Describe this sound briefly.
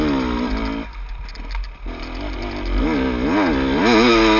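Dirt bike engine revving hard, its pitch climbing and falling again and again as the rider works the throttle and gears, with brief lulls where the throttle is shut.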